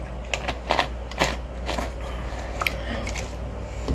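A plastic drink bottle being handled: a scattering of about eight small clicks and crackles over a low, steady room hum.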